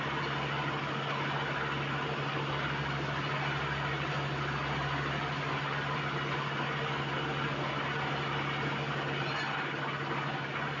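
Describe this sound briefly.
Tractor-mounted borewell drilling rig running steadily, its engine holding a constant hum, with water gushing and splashing out of the bore around the drill head.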